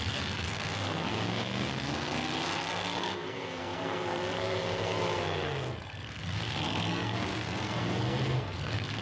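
Several demolition derby cars' engines revving hard, their pitch climbing and falling again several times, over a dense, loud running drone.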